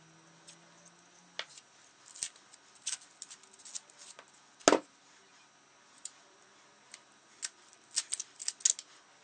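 Dry onion skin crackling and tearing as an onion is peeled with a kitchen knife, with irregular small clicks of the knife and skins on a wooden cutting board. One sharper knock about four and a half seconds in is the loudest sound.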